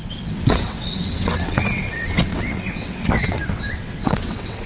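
Footsteps of rubber boots through wet, sticky mud, a step about every second.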